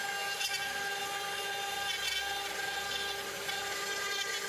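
CNC 6090 router's high-speed spindle running at 24,000 RPM with a steady high whine while a 3 mm ball-nose cutter carves wood in a finishing pass. The cutting hiss swells a few times as the tool moves through the relief.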